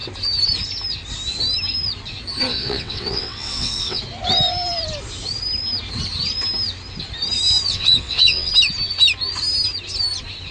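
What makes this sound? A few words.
raptor chick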